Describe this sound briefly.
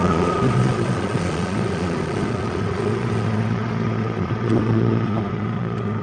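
Mercury 85 hp outboard motor running slowly on a speedboat.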